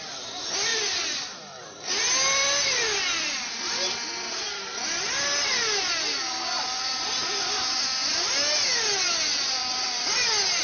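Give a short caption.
Several electric RC off-road cars running laps, their motors whining up and down in pitch as they accelerate and brake, with many whines overlapping and a steady high hiss behind them.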